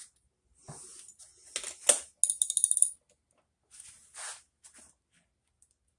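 Metal tool handling: one sharp metal clack, then a socket ratchet clicking rapidly for under a second as it is set on the outboard's flywheel nut, with rustling of gloved hands before and after.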